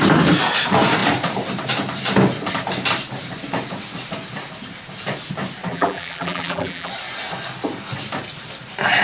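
A shellac polishing pad rubbed in sweeping strokes over a walnut-veneered tabletop, applying top-coat polish, making soft, irregular swishing noises.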